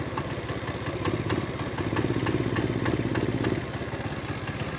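Kinetic 4S scooter engine idling with its slow-running (idle) screw turned up, a little louder for a couple of seconds in the middle. The mechanic puts its misfiring on a fuel-air mixture that isn't right.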